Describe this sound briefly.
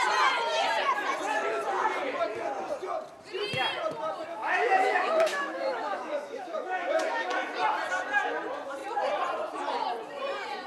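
Many overlapping voices of football players and spectators shouting and chattering.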